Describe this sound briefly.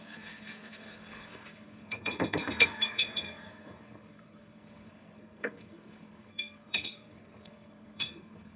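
Soft rustling of tissue paper.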